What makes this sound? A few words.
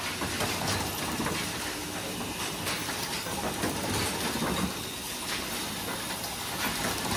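printing press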